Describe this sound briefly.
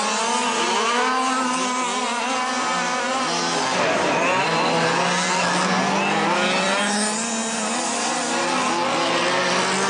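Several fifth-scale RC dirt modified race cars' small two-stroke petrol engines buzzing at once, many overlapping pitches rising and falling as the cars accelerate and lift off.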